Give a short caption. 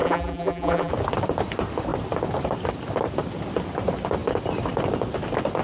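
Rain pattering.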